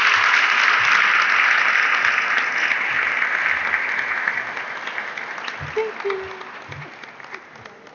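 Audience applauding, the clapping starting strong and dying away gradually over several seconds.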